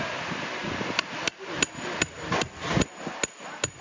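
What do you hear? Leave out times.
Hammer striking a steel driver tube to tap a bearing down over the shaft into an aluminium gearbox flange.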